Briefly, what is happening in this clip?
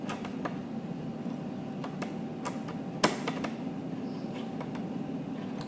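Irregular clicking of keys being pressed: scattered single clicks at uneven spacing, some much louder than others.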